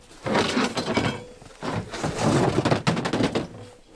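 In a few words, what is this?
footsteps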